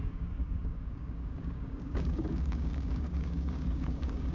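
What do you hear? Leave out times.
Steady low rumble of a motor vehicle on the road, with two louder vehicle pass-bys.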